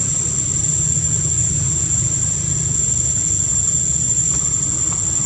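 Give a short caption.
Steady high-pitched insect drone, unbroken and even in level, over a low steady rumble.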